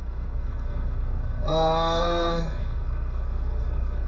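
Semi-truck diesel engine idling with a steady low rumble, heard from inside the cab. About two seconds in, a person hums or draws out one vowel on a flat pitch for about a second.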